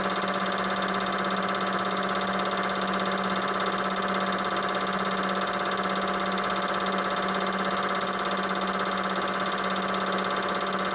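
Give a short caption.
Super 8 film projector running: a steady mechanical whir with a constant hum.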